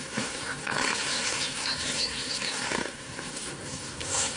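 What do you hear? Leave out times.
Outdoor ambience.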